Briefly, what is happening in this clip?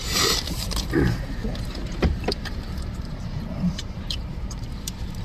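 Steady low hum inside a parked car's cabin, with quiet eating and handling noises.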